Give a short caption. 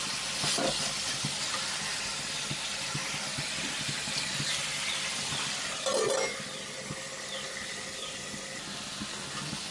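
Sliced onions and tomatoes sizzling in oil in an aluminium kadai while being stirred, the metal spoon scraping and clicking against the pan. A louder clatter of knocks comes late on.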